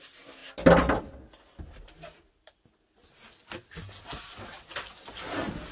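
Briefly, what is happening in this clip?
Cardboard shipping box being cut open and pulled apart by hand: a knife slitting the packing tape, cardboard and styrofoam packing scraping and rustling, with a few sharp knocks.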